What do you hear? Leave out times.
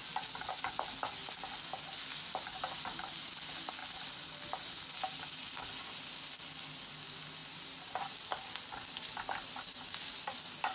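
Sliced onions sizzling in oil in a frying pan while a wooden spatula stirs them, clicking and scraping against the pan.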